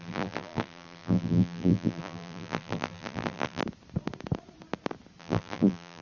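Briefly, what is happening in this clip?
Irregular sharp clicks and taps mixed with muffled low rumbles and bumps, coming at uneven intervals.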